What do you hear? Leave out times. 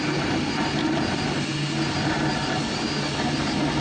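JGAURORA metal-frame 3D printer running: stepper motors whine in short, changing tones as the print head moves along its rails, over a steady fan hum.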